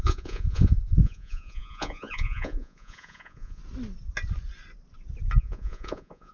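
Short pitched calls, most heard about 1.7 to 2.7 seconds in, among scattered sharp clicks, knocks and low thumps.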